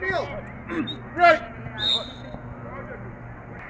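Mostly speech: a man's short shout of "come on" and scattered calls of players and spectators at a youth soccer game, over a faint steady low hum.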